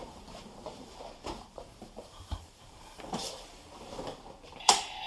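Scattered light knocks and clicks of a boxed toy car being handled on a wooden table, with a sharper knock near the end.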